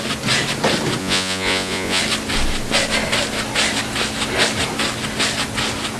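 Sneakers landing and scuffing on artificial turf in quick jumping jacks, a soft rhythmic scuff about three times a second, over a faint steady hum.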